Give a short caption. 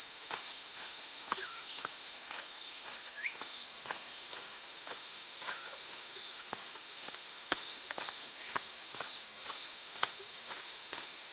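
Steady high-pitched insect chorus, with irregular footsteps on a dry dirt path beneath it.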